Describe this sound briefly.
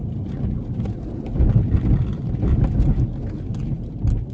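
Car cabin road noise on a rough gravel and mud road.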